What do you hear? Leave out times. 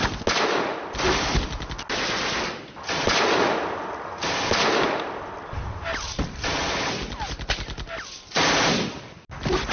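Sustained battle gunfire: repeated bursts of fire from a German belt-fed machine gun mixed with bolt-action rifle shots, one volley after another with only short gaps between them.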